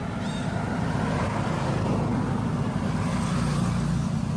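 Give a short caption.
A motor vehicle passing by.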